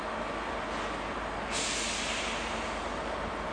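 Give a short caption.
Class 67 diesel locomotive's two-stroke V12 engine running steadily as it moves slowly away over the station pointwork.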